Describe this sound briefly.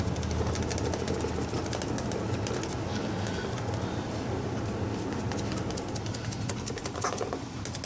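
Sponge dabbing black paint through a stencil onto a paper journal page.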